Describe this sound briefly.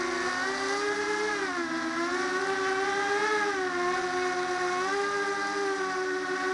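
Brushless motors and propellers of an x210 FPV racing quadcopter whining in flight, recorded on board.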